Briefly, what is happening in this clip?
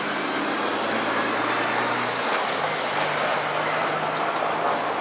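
Road traffic noise.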